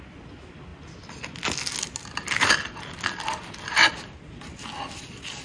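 Knife and fork cutting through a crisp croffle, a waffle-pressed croissant: the flaky pastry crackles and crunches in a run of short bursts, the sharpest about four seconds in.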